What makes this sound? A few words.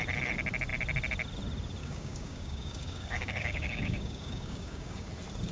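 frogs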